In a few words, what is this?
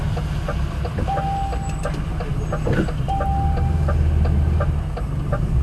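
turn signal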